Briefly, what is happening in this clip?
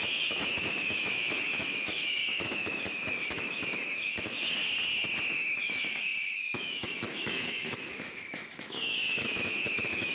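Loud daytime fireworks battery going off: a dense, continuous rattle of bangs.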